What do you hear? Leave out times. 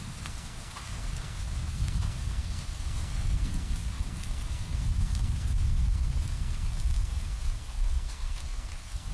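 Steady rain with distant thunder rumbling low underneath, swelling and fading several times.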